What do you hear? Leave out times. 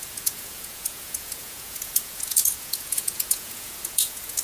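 Small metal and plastic parts of a model locomotive motor being handled and set down on a metal workbench: scattered clicks and light taps.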